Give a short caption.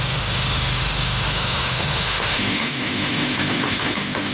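Chopped tomato, onion and garlic sizzling in oil in a nonstick wok.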